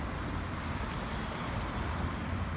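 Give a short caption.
Street traffic noise: cars passing and engines running.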